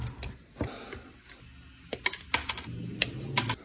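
Injection-moulded plastic model-kit sprues clicking and rattling against each other as they are handled, with a quick cluster of sharp light clicks in the second half.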